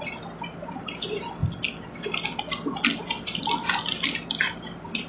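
Chocolate bar's foil wrapper crinkling as hands unfold the gold outer foil and peel back the silver inner foil, giving faint, irregular crackles.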